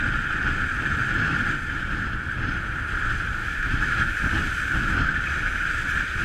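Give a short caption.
Car driving on a snow-covered road, heard from a camera mounted outside on the bonnet: a steady rush of wind and hiss over the low rumble of the engine and tyres.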